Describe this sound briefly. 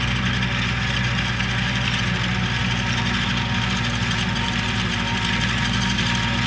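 Self-propelled forage harvester running at work, chopping standing silage corn and blowing it into a truck running alongside.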